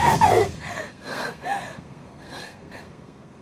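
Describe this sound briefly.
A woman panting and gasping hard.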